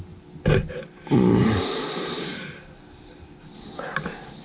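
A tired man's long, voiced sigh, a heavy breath out that fades over about a second and a half, preceded by a short knock.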